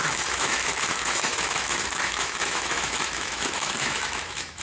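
Sealed Lay's Classic potato chip bags squeezed and crinkled by hand: a dense, continuous crackling of the foil-lined plastic that starts abruptly and stops near the end.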